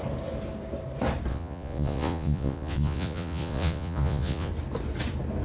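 Whirlpool WFO3P33DLXUK dishwasher running mid-cycle: a low hum with irregular knocks and short thuds from inside the machine. A steady tone stops with a sharp knock just over half a second in.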